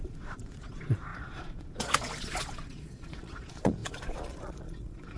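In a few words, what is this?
splash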